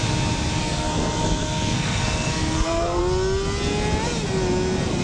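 Sport motorcycle engine running at speed under heavy wind noise. It holds a steady pitch, then revs up from about halfway through and drops back at a gear change a little later.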